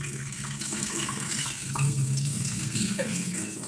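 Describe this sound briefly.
Tap water running steadily into a sink onto green lentils in a plastic colander as they are rinsed by hand.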